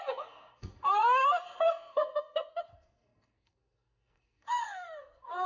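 A young woman shrieking and laughing at a high pitch: a rising cry that breaks into rapid laughter, about five laughs a second, then dead silence for about a second and a half, then a long falling wail and another rising cry near the end.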